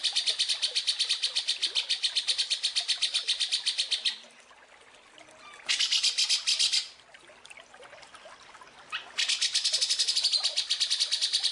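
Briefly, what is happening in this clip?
Recorded songbird calls of the harsh 'tembakan kasar' type used in masteran tutor tracks.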